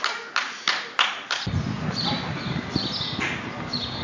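Ballpark sound: several scattered sharp claps in the first second and a half. Then a low rumble sets in suddenly, like wind on the microphone, with a few faint high chirps over it.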